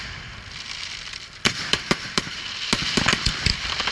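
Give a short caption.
Aerial fireworks display: rapid volleys of sharp bangs and crackling from bursting firework shells. The volleys come in waves.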